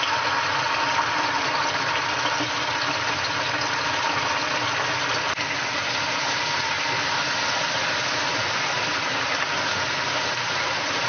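Chunjang (Korean black bean paste) frying in oil in a pan, a steady sizzle while it is stir-fried.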